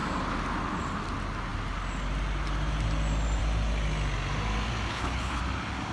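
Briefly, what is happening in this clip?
Road traffic passing: a low engine rumble and tyre noise.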